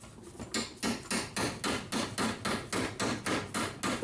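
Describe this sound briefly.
Steel hammer striking the arm of an Allen key fitted in a drill chuck held in a bench vise, knocking the screw-on chuck loose from its shaft.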